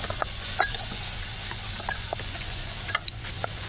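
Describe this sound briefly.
Chopsticks clicking and scraping against a ceramic rice bowl and a metal pot while cooked rice is scooped out.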